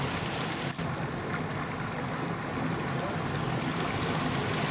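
Small rocky hill river flowing over stones and a low cascade: a steady rush of water, with a momentary dip about a second in.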